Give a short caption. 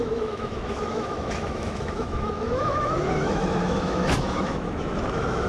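Whine of an electric enduro bike's MG160A 12 kW hub-less drive motor, its pitch rising and falling with the throttle, over a steady low rumble.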